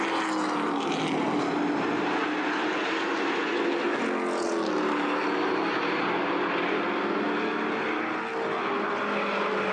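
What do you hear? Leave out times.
Race pickup trucks' engines running hard around a paved oval. Their pitch rises and falls over and over as the trucks accelerate and back off, and several trucks pass close by.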